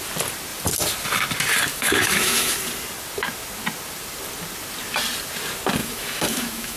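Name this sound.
plastic bottle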